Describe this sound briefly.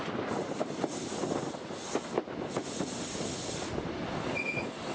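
HST (InterCity 125) passenger train running on the rails.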